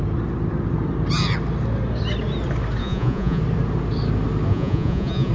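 Seagulls calling over the steady low drone of a ferry's engine. One loud call comes about a second in, followed by a few fainter calls.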